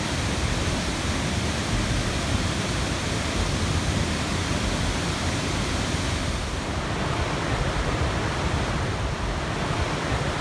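Tall waterfall plunging into its pool, making a steady, even rush of falling water.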